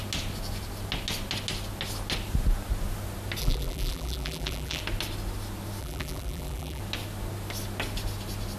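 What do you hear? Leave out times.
Chalk writing on a blackboard: a string of short sharp taps and scratches as the words are written, over a steady low hum.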